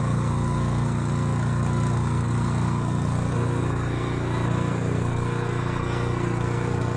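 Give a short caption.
Winco 3600 RPM industrial generator's Briggs & Stratton engine running loud and steady at its governed speed, its tone shifting a few times.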